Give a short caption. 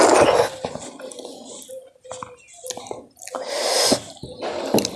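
Close-up eating sounds: fingers mashing and mixing soft khichudi on a plate, and mouth chewing, an irregular run of wet squelches and smacks.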